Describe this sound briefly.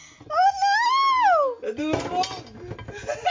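People laughing.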